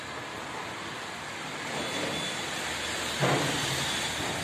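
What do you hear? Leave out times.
Street traffic: a vehicle passes.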